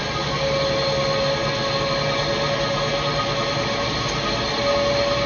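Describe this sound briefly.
Hankook Protec 9-NC CNC lathe taking a heavy cut on a forging with a carbide insert.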